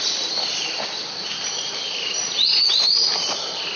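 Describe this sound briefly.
Forest birdsong over a steady high insect hiss.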